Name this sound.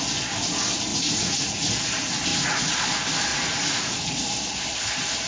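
shower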